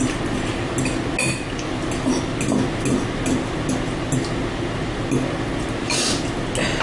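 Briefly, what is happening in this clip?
Metal forks clinking and scraping against bowls while eating, in scattered short taps.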